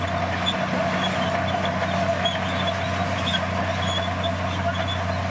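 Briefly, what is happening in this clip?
Komatsu D60P bulldozer's diesel engine running steadily under load as the blade pushes a heap of soil.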